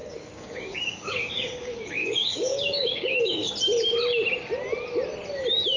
Soundscapes > Nature
Forest atmosphere 008(localization Poland)
ambience, ambient, atmosphere, background, birds, birdsong, calm, environmental, European-forest, field-recording, forest, natural, nature, outdoor, peaceful, Poland, rural, soundscape, wild